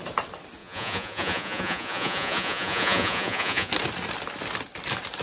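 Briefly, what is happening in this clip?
Crinkling and rustling of packaging being pulled open by hand while a small pumpkin decoration is unwrapped.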